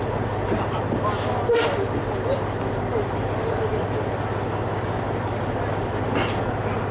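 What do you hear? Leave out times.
Airport bus engine idling with a steady low hum while men talk and climb down from it.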